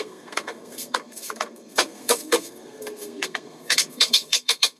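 Sharp wooden knocks and clicks of pressure-treated 2x6 stair treads being handled and fitted between ladder side rails. The clicks are irregular at first and become a quick run of clicks about four seconds in.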